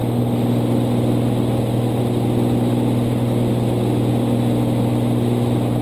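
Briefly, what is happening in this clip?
Cabin drone of a Cirrus SR22's six-cylinder Continental IO-550 engine and propeller at cruise power, about 2400 RPM, held steady while the mixture is leaned to lean of peak.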